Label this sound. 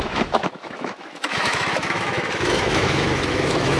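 mini bike engine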